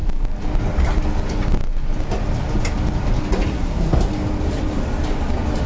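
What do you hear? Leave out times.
Airport shuttle train at a stop with its doors open, passengers stepping off: a steady low rumble and hum with scattered light knocks.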